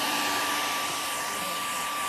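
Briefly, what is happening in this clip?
Hand-held hair dryer blowing steadily with a constant whine, drying freshly brushed chalk paint to speed up the crackle finish.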